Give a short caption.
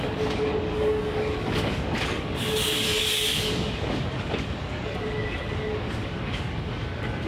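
Train rolling along the track, its wheels clicking over the rail joints.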